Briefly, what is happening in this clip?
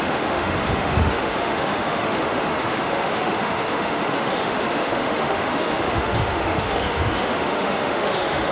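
Forest ambience: a steady rustling hiss of wind through leaves.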